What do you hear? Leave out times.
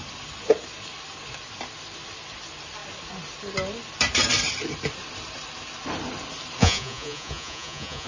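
Scattered knocks and clatters of a spoon and spice containers against an aluminium pot as whole spices and pepper go into chopped onions, over a steady background hiss.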